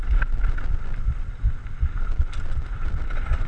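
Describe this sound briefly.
Mountain bike descending a dirt singletrack at speed, heard through an action camera's microphone: heavy wind buffeting and the rumble and rattle of the bike over the trail, with a steady high whir over it.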